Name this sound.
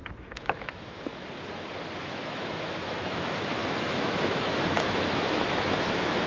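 rustling leaves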